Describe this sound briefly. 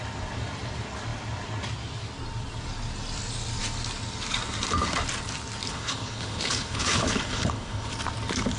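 Kitchen paper rustling and crinkling while crisp battered fried potato slices are set down and shifted on it, in irregular clicks and short rustles, over a steady low hum.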